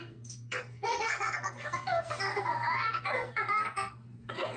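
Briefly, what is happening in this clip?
A baby laughing in repeated bursts.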